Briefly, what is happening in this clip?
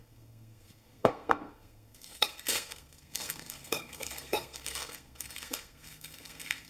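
Kitchen prep sounds.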